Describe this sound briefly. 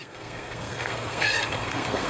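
Bird calls.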